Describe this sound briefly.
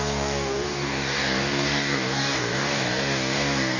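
Off-road go-kart engine running hard on a muddy hill climb, its revs rising and falling.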